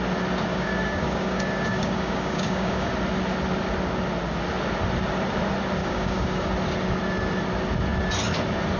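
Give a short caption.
Diesel engine of a crawler rock drill rig running steadily at a constant pitch as the machine tracks onto a lowbed trailer.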